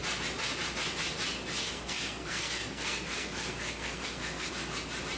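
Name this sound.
paintbrush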